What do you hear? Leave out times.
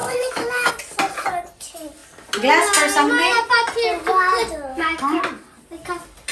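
Cutlery and serving utensils clinking and scraping against plates and bowls as food is dished out at a table, in many short scattered clicks, with voices of adults and children talking throughout.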